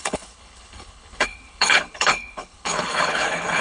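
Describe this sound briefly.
Things being handled: scattered clicks, knocks and rustling.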